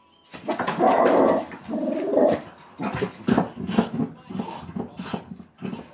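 Small white terrier growling and barking in excited bursts. It starts about half a second in, is loudest over the next two seconds, then goes on in shorter, quicker bursts.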